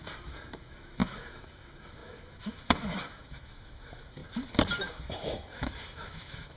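Gloved punches landing in a sparring bout: four sharp smacks a second or two apart, with short grunts from the fighters in between.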